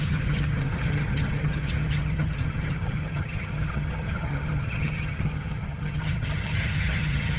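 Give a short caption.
Snowboard sliding and carving down groomed snow.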